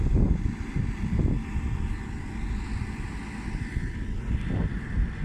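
Backhoe engine running steadily, a low rumble, with wind buffeting the microphone.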